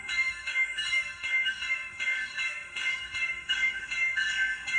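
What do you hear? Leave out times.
Railway level-crossing warning bell ringing in an even, fast repeating pattern.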